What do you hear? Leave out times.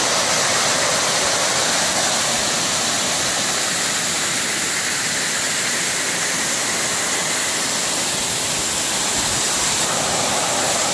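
Waterfall pouring onto rocks.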